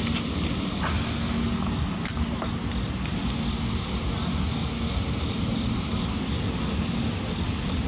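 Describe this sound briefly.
Crickets or similar insects trilling steadily at a high pitch over a low, even rumble.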